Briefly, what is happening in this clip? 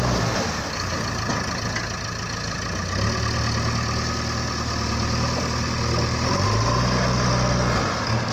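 JCB 3DX backhoe loader's diesel engine running, its revs rising and falling several times as the front loader bucket works gravel.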